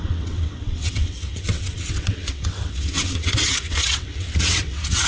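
Soft rustling and scraping of cardstock being slid and repositioned by hand on a card front, a series of short, faint paper strokes.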